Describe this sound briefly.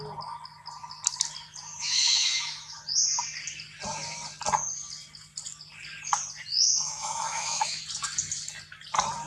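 Birds calling repeatedly in the trees: bursts of high chirps and a few quick upward-sweeping calls, with scattered sharp clicks and a steady low hum underneath.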